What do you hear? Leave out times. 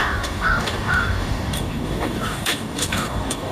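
A bird calling repeatedly, about six short calls, over a low steady rumble of wind.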